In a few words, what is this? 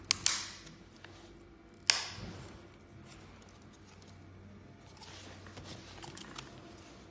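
plastic clips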